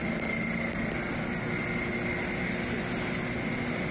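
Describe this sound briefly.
A 15 hp outboard motor runs on a small outrigger fishing boat.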